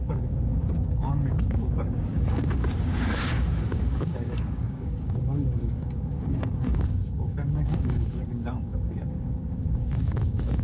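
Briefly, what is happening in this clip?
Cabin noise of a moving vehicle: a steady low rumble of engine and tyres on a rough road surface.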